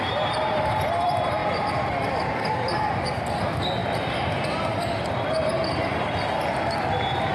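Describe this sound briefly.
Indoor volleyball rally in a large, echoing hall: the ball struck a few times.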